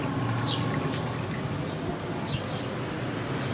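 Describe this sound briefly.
Water from a tap splashing in a plastic basin as a young monkey is washed.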